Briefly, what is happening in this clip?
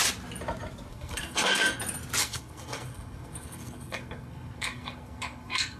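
Scattered metal clinks and rattles from hand work on an engine slung from a chain hoist.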